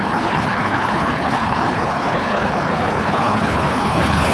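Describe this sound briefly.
Steady road traffic noise from a stream of cars and SUVs driving past close by on a bridge roadway.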